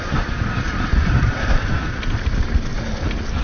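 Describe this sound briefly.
Mountain bike riding over a rough trail, heard from a helmet-mounted action camera: wind buffeting the microphone and a rumble and rattle from the tyres and bike. Sharp knocks from bumps come through.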